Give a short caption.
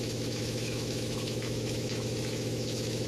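Water poured in a steady stream from a steel vessel into an aluminium pot of fried chickpea-and-tomato masala, over a constant low hum.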